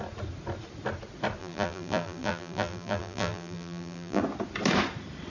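Light, faint taps of a handheld ink pad dabbed onto a clear photopolymer stamp, about three a second, followed by two sharper, louder knocks about four and four and a half seconds in.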